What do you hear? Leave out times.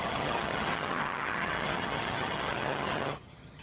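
Steady road noise inside a moving car at night.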